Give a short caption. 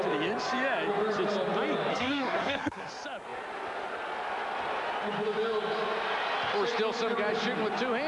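Basketball arena sound on a worn VHS recording of a TV broadcast: crowd noise and voices, with the ball bouncing and sneakers squeaking on the hardwood court.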